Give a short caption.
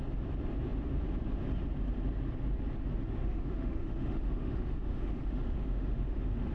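Steady road noise of a Dodge Charger with the 3.5-litre V6 driving at speed: an even, deep rush of tyres and wind with the car's running underneath, without a break.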